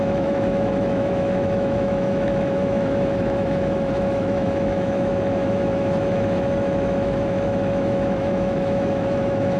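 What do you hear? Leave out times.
Caterpillar 140G motor grader's six-cylinder diesel engine running at a steady speed while the grader travels along the road, heard from inside the cab, with a steady whine over a low rumble.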